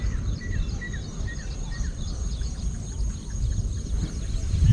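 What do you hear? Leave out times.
Outdoor ambience by a river.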